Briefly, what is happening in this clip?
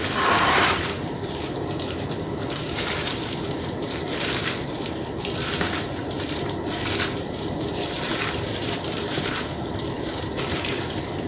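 Gloved hand tossing and squeezing sauced glass noodles and vegetables on a plate.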